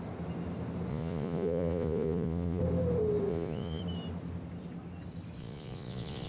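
An owl hooting twice, each hoot gliding up then down, over a low steady hum. Near the end, small birds start singing in quick high twitters.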